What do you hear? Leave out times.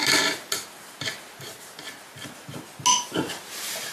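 Steel hex nuts being turned by hand along a threaded steel rod, with light scraping and a few small metallic clicks and clinks.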